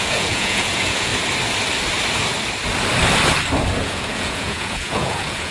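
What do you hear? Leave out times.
Heavy rain falling on floodwater, a steady hiss.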